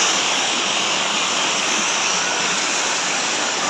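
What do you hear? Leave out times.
Small waterfall pouring over moss-covered rock, a steady rush of splashing water.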